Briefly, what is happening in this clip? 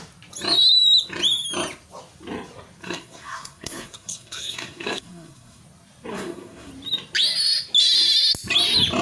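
Newborn piglet squealing and grunting while it is held to have its needle teeth clipped. Short grunts run throughout.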